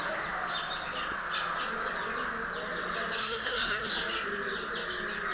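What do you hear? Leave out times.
Young chickens peeping rapidly and continuously in high chirps, over a steady hiss.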